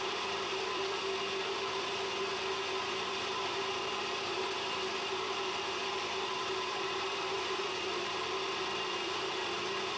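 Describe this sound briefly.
A centrifugal gold concentrator running with a steady motor whir, while water and crushed-ore slurry pour through a chute onto its sieve.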